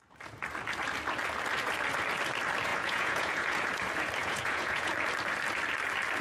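Crowd applause: many hands clapping, fading in about half a second in and then holding steady.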